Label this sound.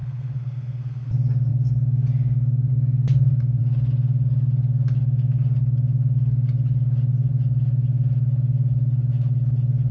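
hum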